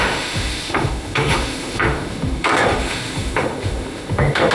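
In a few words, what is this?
griddle frying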